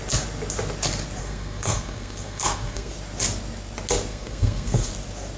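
Blue slime mixed with polystyrene beads being squeezed and kneaded by hand: faint, sharp clicks, about seven of them, at a roughly even pace of a little over one a second.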